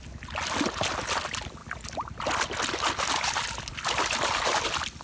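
Water splashing and sloshing as a plastic toy excavator is swished and scrubbed by hand in muddy water, in three or four spells with short pauses between them.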